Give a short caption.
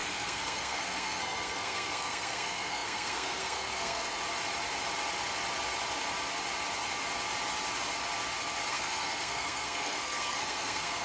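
Band sawmill running steadily as its blade saws lengthwise through a large red-timber plank, a continuous mechanical whir with a faint whine.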